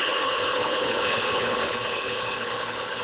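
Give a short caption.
Steady hiss of compressed air from a brass nozzle aimed at the cutter while a PM25 milling machine counterbores holes in an aluminium plate.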